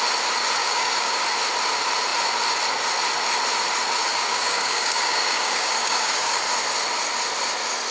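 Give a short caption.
Hot-air popcorn popper roasting coffee beans.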